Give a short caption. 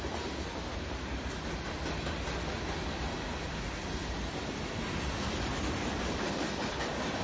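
Freight train's cars rolling past close by: a steady rumble and clatter of steel wheels on the rails.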